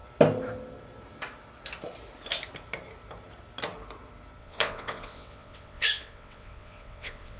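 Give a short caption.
Hydraulic shop press at work, pressing a steering knuckle and wheel bearing onto the hub.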